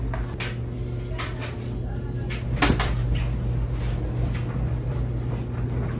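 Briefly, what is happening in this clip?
Small clicks and knocks from food containers being handled during a meal.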